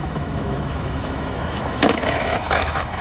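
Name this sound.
skateboard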